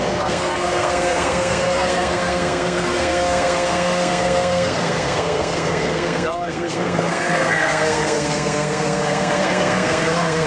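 Racing kart engines running on track, one kart passing close about six and a half seconds in with a falling pitch.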